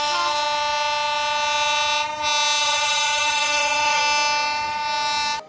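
WAP-5 electric locomotive's air horn blowing a long steady blast, with a brief dip about two and a half seconds in, then cutting off suddenly about five and a half seconds in.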